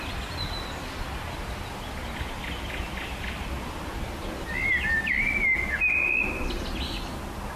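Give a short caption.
Songbirds singing in quick, chirpy warbling phrases, in three bouts with pauses between them, over a faint steady outdoor hiss.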